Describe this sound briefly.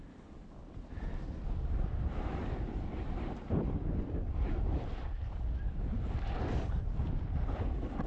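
Wind buffeting the microphone of a camera carried down a ski slope at speed, with a snowboard's edge scraping over the snow in repeated surges through the turns.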